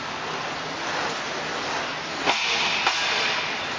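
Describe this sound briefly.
Ice rink ambience with skate blades gliding on the ice.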